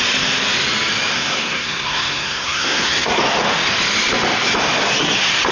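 R/C monster trucks racing on a concrete floor, their drivetrains whining and rising in pitch as they accelerate. From about three seconds in come repeated knocks and clatters as they run over the ramps and obstacles.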